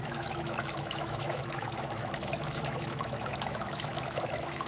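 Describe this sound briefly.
Tiered outdoor floor fountain running: water trickling and pouring steadily from bowl to bowl, with a steady low hum underneath.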